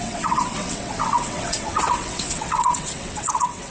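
A bird calls the same short note over and over, about every two-thirds of a second, with small high clicks and crackles of a boiled eggshell being peeled.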